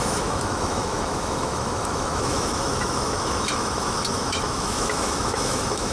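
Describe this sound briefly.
Steady hiss of a gas camp stove burning under a steaming pot.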